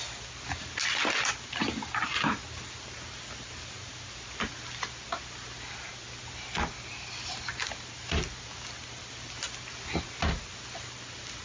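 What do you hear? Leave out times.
Small plastic toys being handled and set down.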